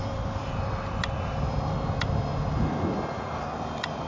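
Small electric RC model plane in flight: its brushless outrunner motor and plastic propeller give a distant drone that bends in pitch around the middle. Three sharp clicks cut through it.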